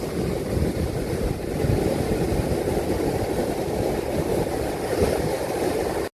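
Ocean surf breaking and washing up a sandy beach, with wind buffeting the microphone into a steady low rumble. It cuts off abruptly near the end.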